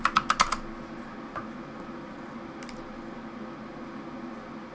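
Computer keyboard typing: a quick run of about six keystrokes in the first second, then two lone clicks later on, over a faint steady hum.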